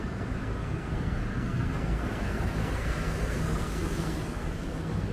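City street traffic on wet pavement: a steady low engine rumble with tyre hiss that swells and fades around the middle as a car passes.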